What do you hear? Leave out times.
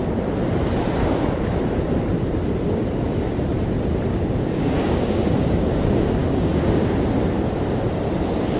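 Ocean surf breaking close by and washing up a sandy beach: a continuous rush of water.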